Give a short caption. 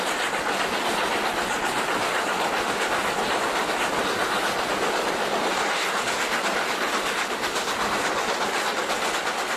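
GWR King class four-cylinder 4-6-0 steam locomotive heard from its footplate running at speed, a steady rush of exhaust and wheel noise with a fast, even pulse.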